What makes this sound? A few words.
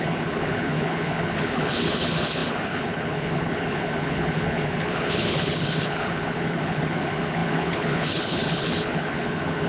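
laser welder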